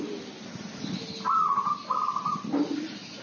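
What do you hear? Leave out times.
Caged zebra doves (perkutut) cooing back and forth.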